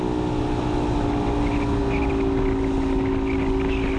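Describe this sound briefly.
Bass boat's outboard motor running at speed across the lake, a loud steady drone with a slight downward drift in pitch.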